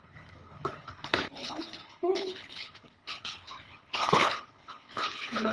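A few sharp clinks and knocks of utensils against a steel mixing bowl as spices are added to a marinade, with handling noise and a brief voice near the end.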